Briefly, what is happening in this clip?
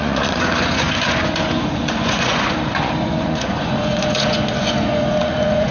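Excavator engine running steadily while its demolition grab tears at a roof.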